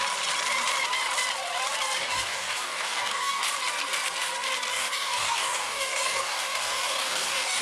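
Several electric FSR-E radio-controlled racing boats running together at speed: a steady whine from their motors and propellers, wavering slightly in pitch, over a steady hiss.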